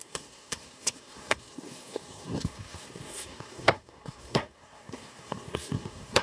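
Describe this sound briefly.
A heavy wooden mallet made from a log section knocks on a wooden block laid on freshly filled soil and rubble, tamping the fill down under a foundation stone.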